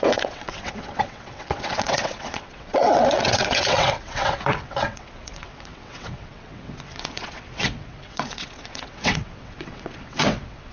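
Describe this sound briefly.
Dried slime packed with foam beads and straw pieces squeezed and pressed by hand.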